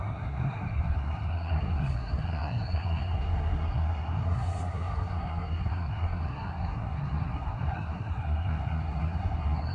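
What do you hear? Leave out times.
Parked diesel-electric locomotives idling: a steady low rumble, with a faint high whine that drifts slightly in pitch.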